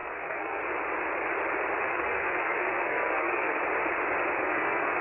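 Static hiss from a ham radio receiver tuned to an open 40-metre single-sideband frequency (7.188 MHz), with no station transmitting. The hiss is narrow and telephone-like and swells up over the first two seconds, then holds steady.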